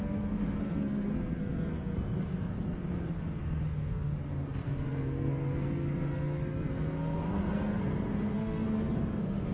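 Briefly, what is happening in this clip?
Vehicle engine running steadily under way, with heavy travel noise.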